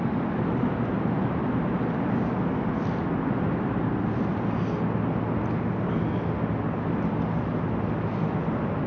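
Steady rumble of distant city traffic, an even wash of noise with no change.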